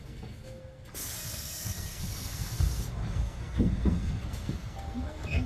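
Compressed air blowing off from a Hyundai New Super Aerocity city bus's pneumatic system: a loud hiss about a second in that lasts about two seconds and cuts off suddenly. Under it runs the bus's steady engine and road rumble, with a few low thumps after the hiss.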